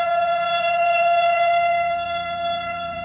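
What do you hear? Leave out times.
Outdoor warning siren with stacked horn speakers, rotating on its pole and sounding one steady tone that does not rise or fall in pitch.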